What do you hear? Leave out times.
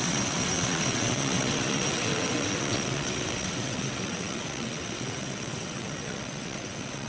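Rhaetian Railway freight train, a Ge 4/4 II electric locomotive hauling container flat wagons, rolling along the track. The running noise of the wheels on the rails fades slowly as the train moves away.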